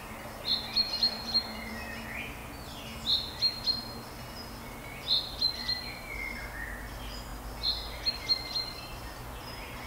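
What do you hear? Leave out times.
Songbirds calling.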